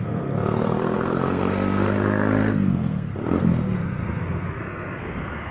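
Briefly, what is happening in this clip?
Steady outdoor traffic noise.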